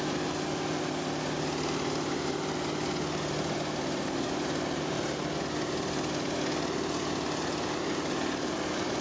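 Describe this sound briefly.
Self-propelled forage harvester running steadily while chopping maize: an unchanging machine drone with a strong low hum over a constant wide rushing noise.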